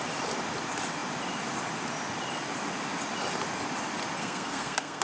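Steady night-time jungle hiss with insects trilling high in short repeated bursts, and a few sharp clicks about five seconds in.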